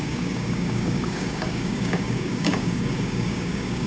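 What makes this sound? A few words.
fan hum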